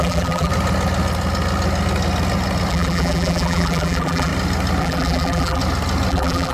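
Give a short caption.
Engine of an Elwell-Parker ESI 300 propane-powered forklift running steadily as the truck is driven around.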